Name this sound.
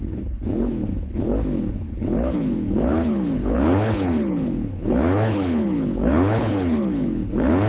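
motorcycle engine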